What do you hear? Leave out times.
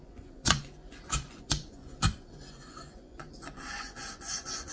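A sharpening stone on a KME guided-rod sharpener is stroked lightly and quickly along the edge of a CPM 20CV steel blade in two runs of even, rasping strokes, as a very light pass to knock down the burr. A few sharp clicks come in between.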